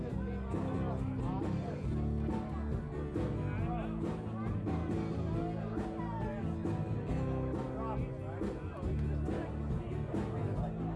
neoscenes: at the Buffalo Rose
CO, USA